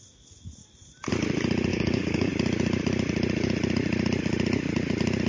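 A small two-stroke power-tool engine of the chainsaw type starts suddenly about a second in and runs loudly and steadily with a fast, even buzz.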